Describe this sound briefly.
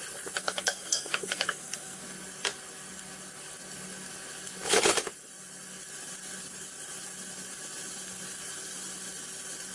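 Diced onion and garlic sizzling in olive oil in a stainless steel stockpot.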